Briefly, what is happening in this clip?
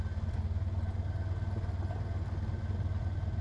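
Polaris RZR 900S side-by-side's twin-cylinder engine running under way on a dirt trail, heard from the cab, its note rising and falling with the throttle.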